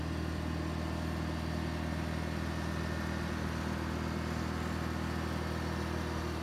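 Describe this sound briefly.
Morbark D76 stump grinder's engine running steadily at high speed.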